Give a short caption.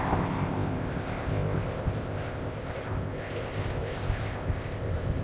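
Light single-rotor helicopter flying low overhead, its rotor chopping steadily.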